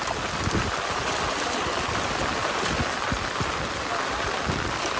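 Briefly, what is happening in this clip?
Continuous splashing and churning water as a mass of fish thrashes inside a drawn-in drag net, with irregular heavier splashes.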